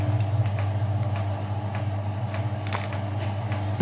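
Front-loading washing machine's drum motor running steadily as the drum turns with wet laundry, trying to get up to speed for an interim spin, with a few light ticks and one short knock near the end.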